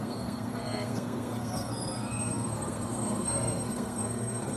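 EMD SW1500 diesel switcher locomotive running steadily as it moves the excursion train: a constant engine drone with rail noise.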